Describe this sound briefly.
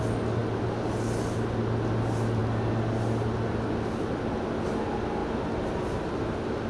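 Steady hum and rumble of a Hanshin 5500 series electric train, heard from the front of the train.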